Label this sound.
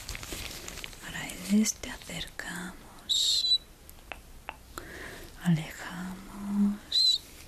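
whispering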